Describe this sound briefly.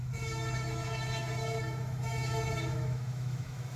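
A double-headed diesel-hauled freight train approaching and passing.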